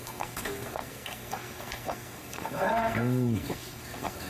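A man chewing with scattered small clicks and smacks. About two and a half seconds in he gives one short hummed "mmm" of enjoyment that rises and then falls in pitch.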